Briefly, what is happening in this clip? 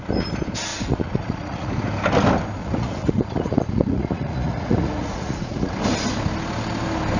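Automated side-loader recycling truck's diesel engine and hydraulic lifting arm working as the arm grips a recycling cart, raises it over the hopper and tips it, with clattering as it goes.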